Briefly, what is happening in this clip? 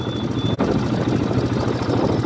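Engine idling steadily with a low hum.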